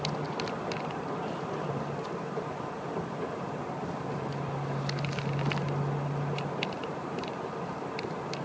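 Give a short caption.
Car driving along a road, with steady road and engine noise.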